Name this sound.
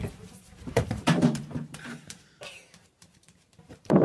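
exercise ball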